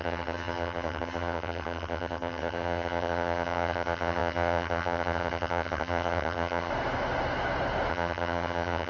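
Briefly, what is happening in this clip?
Class 156 diesel multiple unit braking into the platform.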